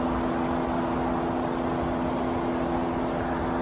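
Loud, steady highway driving noise: tyre and wind rush with a constant engine drone, heard from a car moving at speed alongside other traffic.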